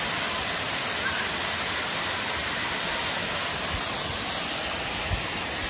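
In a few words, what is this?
waterfall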